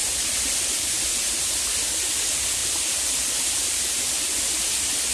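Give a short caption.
Steady, even hiss of outdoor background noise with a low rumble underneath, with no distinct events.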